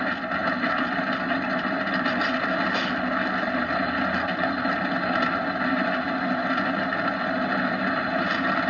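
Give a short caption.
Steady drone and rush of a downhill kart at speed: wheels rolling on asphalt and air rushing past, holding an even level throughout.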